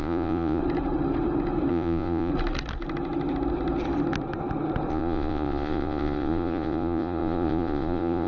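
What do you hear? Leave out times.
Steady riding noise of a bicycle, picked up by a GoPro on the ride: tyre and wind noise with a constant hum, and a few sharp clicks along the way.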